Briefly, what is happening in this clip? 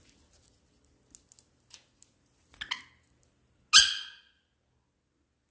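Crystal chandelier drops clinking and ringing briefly, four separate times, the third the loudest, as lovebirds climb on the chandelier, with faint ticks of claws and beaks between.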